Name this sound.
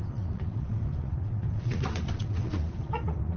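rooster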